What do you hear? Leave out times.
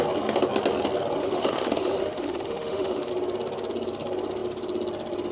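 Metal-wheeled Beyblade tops spinning in a plastic stadium.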